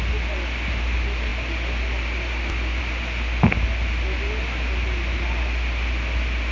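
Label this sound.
phone handling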